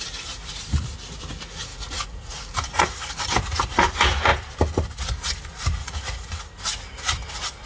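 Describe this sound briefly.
Detailing brush scrubbing the plastic trim of a car's centre console around the gear lever, agitating cleaner: faint, quick bristle rubbing strokes.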